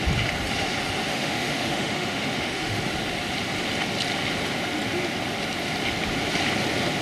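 Steady outdoor ambience: an even wash of noise with a faint steady hum underneath and a few soft ticks.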